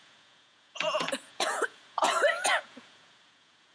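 A girl gagging and coughing on a mouthful of thick baby food, in three short fits starting about a second in.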